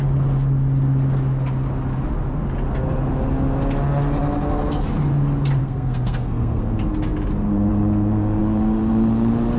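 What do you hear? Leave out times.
Turbocharged Nissan SR20DET four-cylinder engine of a big-turbo S13, heard inside the cabin under way.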